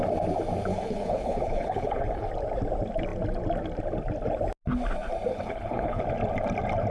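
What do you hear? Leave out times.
Muffled underwater noise heard through a camera's waterproof housing: a steady, fluctuating rushing and gurgling of water, with scuba divers' exhaled bubbles.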